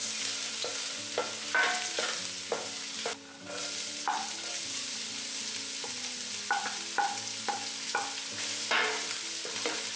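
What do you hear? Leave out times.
Chopped garlic, onion, ginger and chili sizzling in hot coconut oil in a stainless steel pan.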